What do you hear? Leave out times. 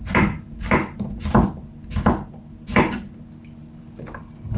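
Kitchen knife dicing cucumber on a wooden cutting board.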